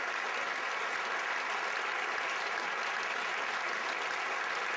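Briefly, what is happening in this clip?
Large audience applauding: dense, unbroken clapping that holds steady throughout.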